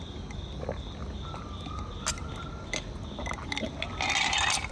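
Person chewing squid, with a few faint clicks, then near the end a louder noisy burst of about half a second followed by a sharp knock.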